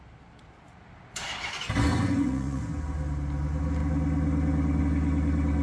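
2014 Dodge Challenger R/T's 5.7-litre Hemi V8 starting through a mid-muffler-delete exhaust with the factory resonators and catalytic converters still fitted. The starter cranks briefly about a second in, then the engine catches with a loud flare and settles into a steady idle.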